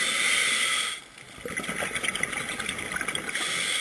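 Scuba diver breathing through a regulator, heard muffled through the camera's underwater housing: a hiss of breath, a short pause about a second in, then a crackling rush of exhaled bubbles, and the hiss again near the end.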